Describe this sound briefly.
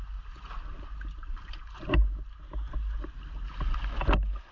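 Sea water washing and splashing around a speargun-mounted action camera as a spearfisher enters the surf from the rocks.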